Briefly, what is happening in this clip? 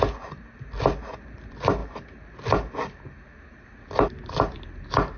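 Chef's knife cutting capsicum and jalapeño on a bamboo cutting board.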